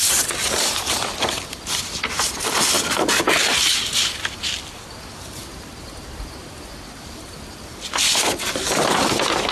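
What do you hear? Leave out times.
Sheets of painted paper being handled and swapped, rustling and crinkling in two spells.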